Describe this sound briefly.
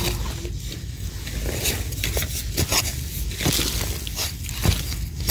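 Termite mushrooms being dug and pried out of the soil: low rustling and scraping.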